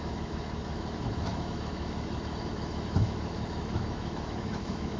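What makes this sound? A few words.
garbage truck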